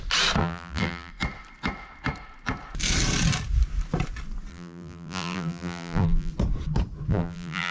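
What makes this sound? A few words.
power drill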